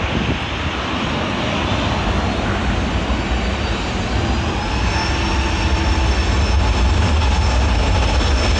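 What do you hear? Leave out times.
Airbus A321-211 jet airliner on landing approach.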